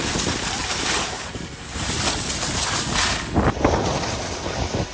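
Wind rumbling on the camera microphone and skis hissing over the snow on a fast downhill run, with a sharper, louder rush about three and a half seconds in.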